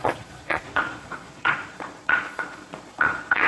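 Repeated sharp smacks of blows as a child is beaten, irregular at about two to three a second, the first the loudest and the rest fainter.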